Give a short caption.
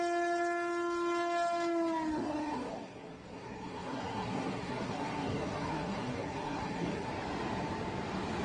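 Indian Railways WAP-7 electric locomotive hauling passenger trains past at high speed.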